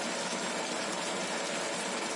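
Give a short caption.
Fish head soup boiling hard in a wok: a steady bubbling.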